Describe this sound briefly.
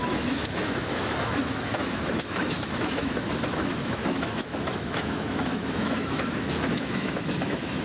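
Freight train of covered hoppers and gondolas rolling past at close range, a steady, loud rumble of steel wheels on the rails.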